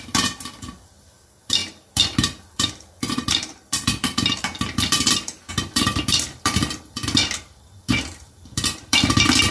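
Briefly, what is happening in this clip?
Popcorn kernels popping in hot oil in a pan covered with a glass lid.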